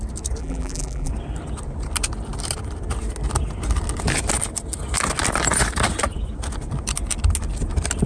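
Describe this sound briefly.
Close-up handling of a small metal quick-release plate: irregular light clicks, taps and scrapes as it is turned in the fingers and fitted against the base of a compact camera.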